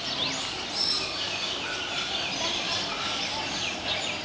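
A dense chorus of many birds calling, with overlapping high chirps and quick rising whistles again and again over a steady background hum of outdoor noise.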